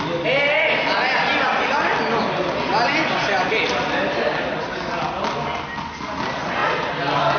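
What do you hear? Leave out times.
Indistinct chatter of many voices echoing in a large sports hall, with occasional thuds of balls hitting the floor.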